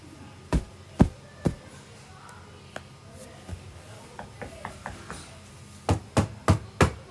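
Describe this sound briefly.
A series of sharp knocks or taps.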